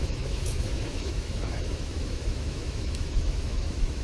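Steady low outdoor background rumble with a few faint ticks.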